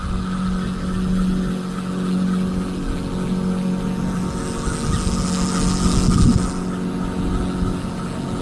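A motorboat's engine runs steadily at an even pitch, a constant hum. Around the middle a rushing hiss swells and ends in a brief thump.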